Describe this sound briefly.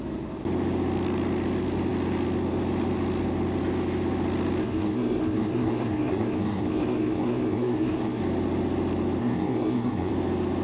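Robinson piston helicopter's engine and rotor running close by while it hovers low over the pad, a loud steady drone.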